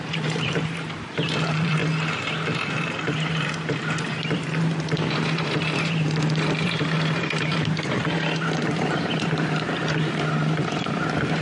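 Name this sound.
pouring water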